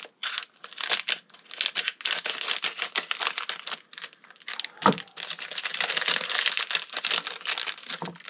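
Thin plastic packaging from a brake caliper rebuild kit crinkling as it is handled and opened, an irregular run of crackles, with one sharper knock about halfway through.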